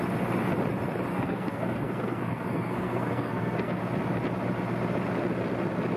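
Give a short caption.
Vintage tractor engine running steadily on the road, heard from on board.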